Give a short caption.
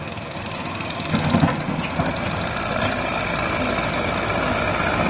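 Caterpillar 424B backhoe loader's diesel engine running steadily under load as the front bucket pushes red soil and rock.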